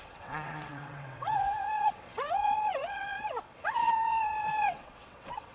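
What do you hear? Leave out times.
German Shepherd puppy whining while tugging at a rag.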